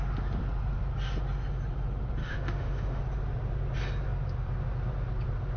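Ford Mustang GT's 5.0 V8 running steadily at low revs, heard from inside the cabin, with a few faint clicks.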